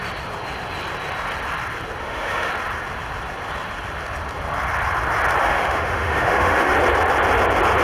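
Jet engines of a Boeing 737 airliner during touchdown and rollout: a steady rushing roar over a low rumble. It swells from about four and a half seconds in and is loudest near the end.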